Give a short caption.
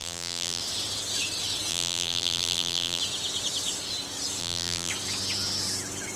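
Forest birds calling in short, repeated phrases over a quiet background.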